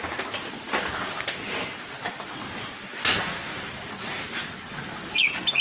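Shed ambience as buffaloes feed at concrete mangers: a low rustle with scattered knocks, one sharp knock a little past halfway, and a few quick high bird chirps near the end.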